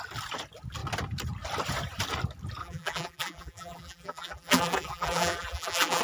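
Sea water lapping and splashing against a small fishing boat, an irregular wash of noise with a louder rush about four and a half seconds in.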